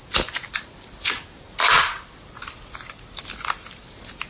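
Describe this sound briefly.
Hands handling sticky slime and plastic containers.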